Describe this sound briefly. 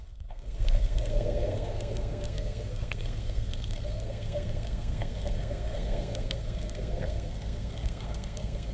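Underwater ambience picked up by a submerged camera: a steady low, muffled rumble of water noise with scattered faint crackling clicks and a faint low hum.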